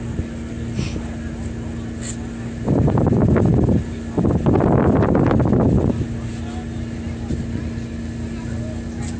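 An engine running steadily, with two loud rushing bursts about two and a half and four and a half seconds in.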